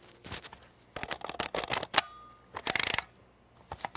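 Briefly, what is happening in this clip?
Kodak Instamatic camera loaded with 35mm film being worked by hand: a run of sharp shutter and advance-knob clicks.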